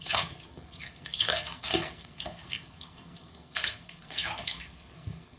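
Bathwater splashing and sloshing in a tub as a baby moves in it: several short splashes, a second or so apart.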